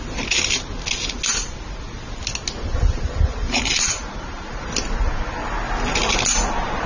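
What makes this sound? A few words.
scissors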